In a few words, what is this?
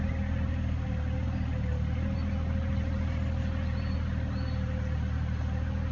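excavator engine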